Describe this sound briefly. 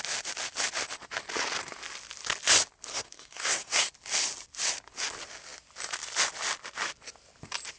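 Hard pretzels crunching and crackling under dress boots stomping and grinding on them: a rapid, irregular string of crunches.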